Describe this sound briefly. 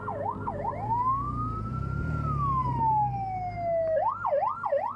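An emergency-vehicle siren switches back and forth between a slow rising-and-falling wail and a rapid yelp, over the low sound of car engines running in slow traffic.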